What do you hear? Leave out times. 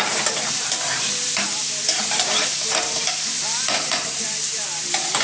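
Chopped vegetables sizzling in a metal skillet on a gas flame as vinegar cooks off, while a metal spoon stirs them, scraping and clicking against the pan at irregular moments.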